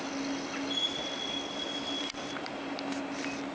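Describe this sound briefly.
EU07 electric locomotive and double-deck passenger coaches running slowly past along the platform as the train comes in to end its run.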